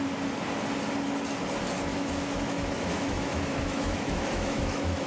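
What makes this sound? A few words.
generator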